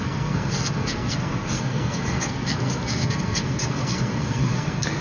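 Felt-tip marker scratching across poster paper in a run of short strokes as words are written, with one sharp tick near the end.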